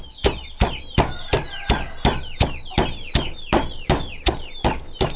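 Stone pestle pounding shallots in a heavy stone mortar: steady, even strokes about three a second.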